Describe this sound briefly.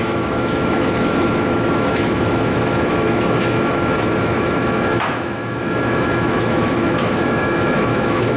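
Rubber two-roll mill and the factory machinery around it running: a loud, steady mechanical din with several steady whining tones and scattered clicks and knocks.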